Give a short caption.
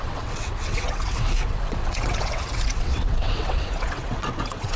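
Wind buffeting the microphone in an uneven low rumble, with scattered small clicks and knocks.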